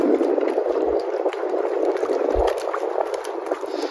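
Water bubbling and splashing, a dense crackle of many small clicks.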